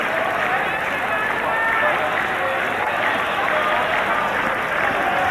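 Cricket stadium crowd making a steady din of cheering and clapping, with scattered individual shouts rising above it.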